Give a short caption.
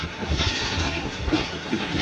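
Passenger train running along the track, heard from aboard: a steady rush of wheel and rail noise with irregular rattling and knocks.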